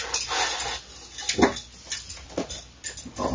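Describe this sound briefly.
Irregular knocks, clicks and clatters with bursts of scraping as hands work at a window frame, fitting a camera mount into place.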